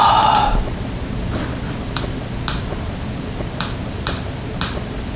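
Six faint, sharp computer mouse clicks, scattered irregularly a half second to a second apart. It opens with the tail of a short falling vocal hum, the loudest sound here.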